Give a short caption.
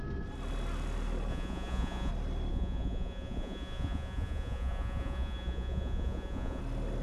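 Helicopter turbine and rotors running steadily, heard from inside the cabin in flight.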